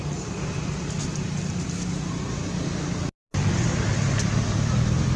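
Steady outdoor background rumble with a low engine-like hum, like traffic running nearby. The sound cuts out completely for an instant about three seconds in, then resumes a little louder.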